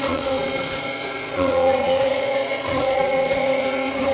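Electric mixer grinder motor running at full speed with a steady high whine, grinding onions to a paste in its steel jar.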